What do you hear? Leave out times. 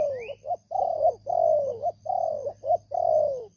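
Spotted dove cooing over and over.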